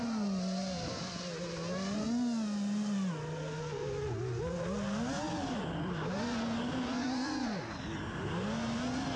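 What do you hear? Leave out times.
FPV quadcopter's motors and propellers whining, the pitch repeatedly rising and falling as the throttle is worked.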